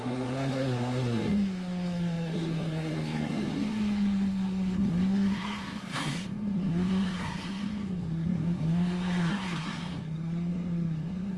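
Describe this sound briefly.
Demolition-derby car's four-cylinder engine running and revving, its pitch rising and falling several times.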